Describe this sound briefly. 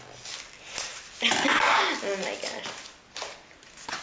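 Scissors snipping and prying at a plastic-wrapped cardboard box of trading cards.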